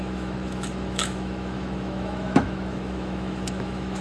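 Steady low hum of room noise, with a faint click a little past one second and a single sharp click about two and a half seconds in.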